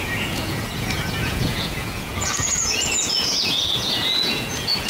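A songbird singing a rapid, varied, high-pitched warbling phrase starting about two and a half seconds in, over faint outdoor background noise.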